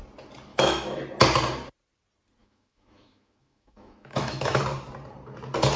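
Hard plastic knocking and rolling from a LeapFrog Peek-A-Shoe octopus toy, in two bursts of about two seconds each; the second comes as a ball is dropped into the octopus's head and runs down through its plastic body.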